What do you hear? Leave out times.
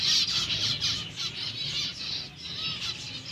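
A flock of small parrots chattering and chirping without a break, a dense high-pitched twittering.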